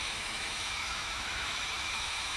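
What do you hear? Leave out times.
Steady wind rushing over a helmet camera's microphone during a descent under an open parachute, with a steady high whistle running through it and slow swells in loudness.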